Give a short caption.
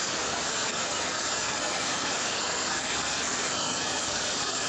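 High-pressure water jets from the nozzles of a single-arm touchless automatic car wash spraying a minivan: a loud, steady hiss of spray.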